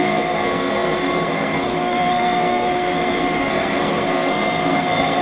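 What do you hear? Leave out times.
A camshaft grinder running steadily with coolant, its wheel finish-grinding a main bearing journal of a Viper V10 camshaft. A steady machine hum.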